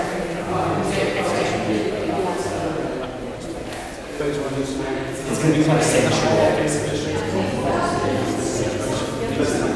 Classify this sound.
Soundscapes > Indoors